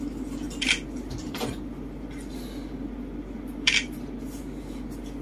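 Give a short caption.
A handful of sharp clicks and light taps of small hard objects being handled.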